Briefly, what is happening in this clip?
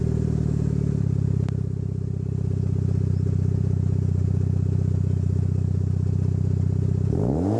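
Mitsubishi Lancer Evolution VII's turbocharged 4G63T 2.0-litre inline-four, heard through a Greddy Ti-C cat-back exhaust.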